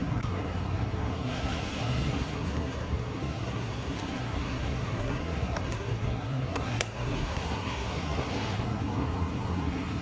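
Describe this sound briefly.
Steady mechanical hum with a low steady tone, like a running fan.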